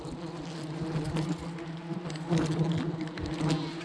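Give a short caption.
A swarm of giant honeybees (ong khoái) buzzing around an opened wild nest: a steady, low drone, with many short clicks and knocks scattered through it.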